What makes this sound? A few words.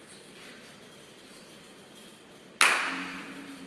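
karate students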